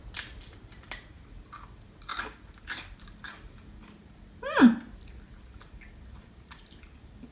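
Crunchy ruffled potato chip being bitten and chewed, with several short crisp crunches spread out. About four and a half seconds in, a short falling pitched squeak is the loudest sound.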